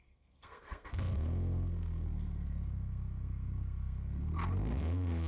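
Honda Accord exhaust through an eBay N1 catback with its silencer insert fitted: the engine fires up about half a second in and idles with a loud, low, steady drone, then is revved up and down near the end.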